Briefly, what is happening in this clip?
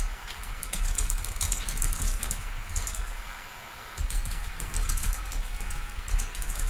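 Typing on a computer keyboard: a run of quick, irregular key clicks.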